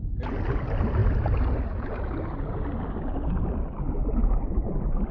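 Bass boat moving through the water: a steady rushing of water and wind noise with a low rumble, cutting in suddenly about half a second in.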